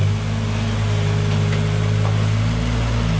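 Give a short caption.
Engine of a compact farm loader running steadily, its pitch rising and falling as it revs and works.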